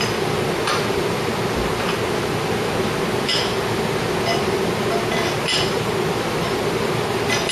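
Ratchet wrench and socket working a bolt on the cam support plate of a Harley Twin Cam engine: five single sharp metal clicks, a second or two apart, over a steady low hum.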